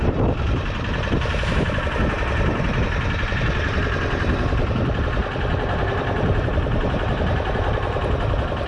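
Fishing boat's engine running steadily, a dense, even mechanical hum.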